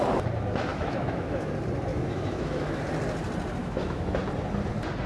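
Cars driving slowly past at low speed, their engines running with a steady low rumble, after a short loud rush of noise at the very start.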